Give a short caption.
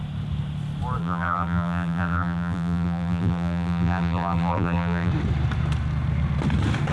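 Horses galloping on turf, hooves pounding in quick runs.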